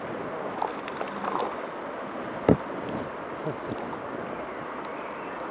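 River water rushing and lapping around a camera sitting at the water's surface, with small gurgles and splashes and one sharp thump about two and a half seconds in.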